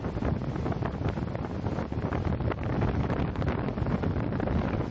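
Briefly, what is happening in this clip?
Storm-force wind buffeting the microphone in loud, gusty rumbles, over the noise of heavy breaking seas.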